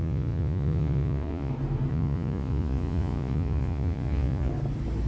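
Steady low hum of an idling vehicle engine.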